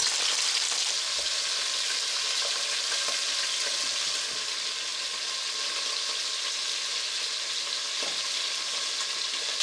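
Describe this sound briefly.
Bone-in chicken pieces sizzling as they brown in hot olive oil in a stainless steel pot.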